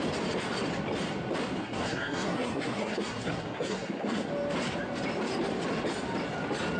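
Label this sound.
freight train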